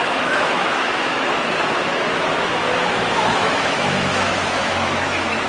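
City street ambience: a steady wash of traffic noise with faint distant voices, and a low engine hum coming in about four seconds in.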